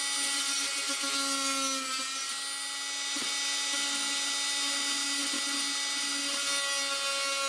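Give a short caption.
Oscillating multi-tool with a flat plunge-cut blade running at a steady, high buzz while cutting into the plastic ties of HO-scale model railroad track.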